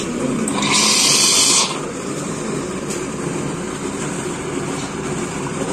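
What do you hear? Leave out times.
WMF automatic coffee machine running as it dispenses a cappuccino, a steady pump-and-motor noise with liquid streaming into a porcelain cup.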